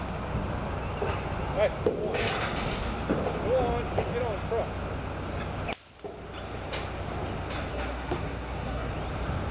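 Indistinct voices of people talking in the background over a steady low rumble. The sound drops out briefly about five and a half seconds in.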